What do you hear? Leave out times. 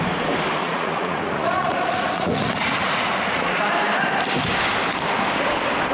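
Ice hockey game sounds from a skating referee's helmet microphone.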